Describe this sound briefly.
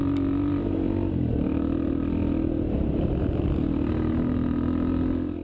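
Off-road motorcycle engine running steadily at trail speed, heard from the rider's own bike, its pitch dipping and rising a few times with small throttle changes, over wind noise on the microphone.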